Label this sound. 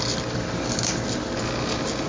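onion rings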